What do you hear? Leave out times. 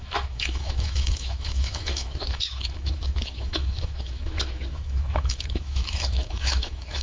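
Close-miked chewing and biting, with many short crisp crunches and mouth clicks, as a person eats rice, steamed fish and raw leafy greens by hand.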